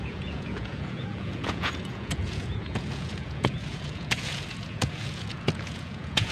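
Small hand hoe chopping into dry red soil, about ten sharp, irregular strikes spaced roughly half a second to a second apart, starting about one and a half seconds in. It is digging down to a target that the metal detector has just signalled.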